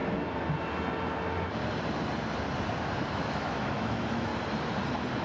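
Steady roar of freeway traffic, with the hum of passing engines.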